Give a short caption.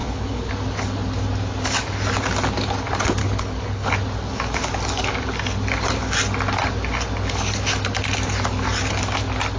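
Paper handling: the pages of a spiral-bound photo calendar being turned by hand, giving scattered light rustles and taps.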